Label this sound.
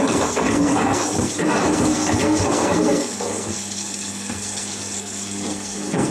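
washing machine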